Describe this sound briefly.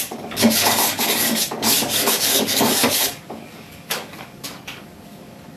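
Hand-planing and sanding the edges of a timber window sash, taking off the sharp arrises with a small plane and a sanding cork.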